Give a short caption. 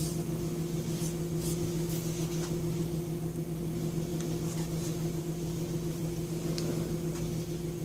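A steady low electrical hum, with faint, scattered rustles and soft clicks of hands handling modelling dough and small plastic Play-Doh tubs.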